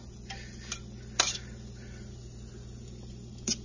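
A metal fork clinking against a stainless steel pot and its lid while picking the scallion and hot pepper out of cooked rice and peas. There are four short clinks, the loudest about one and a half seconds in.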